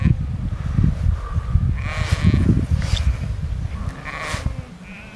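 Sheep bleating: several short, wavering bleats, one at the start, one about two seconds in and two close together near the end.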